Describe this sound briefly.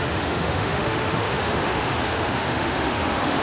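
Ocean surf breaking on a rocky, sandy shore.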